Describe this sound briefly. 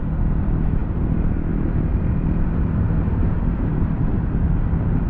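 Steady wind rushing over the microphone, with the low, even hum of a motor scooter's engine cruising at a constant speed.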